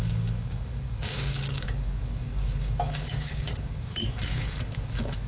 Sound effects > Objects / House appliances
Rolling large, rusty nails, individually on a cold floor. Recorded with Zoom H2.